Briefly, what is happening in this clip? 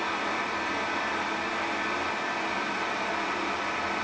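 Electric fan blowing air up a PVC tube: a steady rushing with a motor whine whose pitch shifts as the fan speed is varied.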